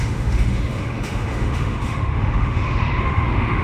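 Steady low rumble and hiss of truck engines idling in the background, with a few faint clicks.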